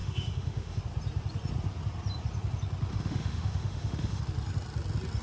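Motorcycle engine running with a steady, low pulsing rumble.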